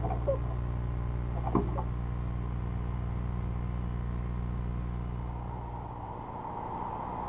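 Eastern screech owl giving the last two soft "chug" notes of its mate-calling series, then a single scrape as it moves in the wooden nest box, over a steady electrical hum. About six seconds in the hum stops and a steady outdoor hiss takes over.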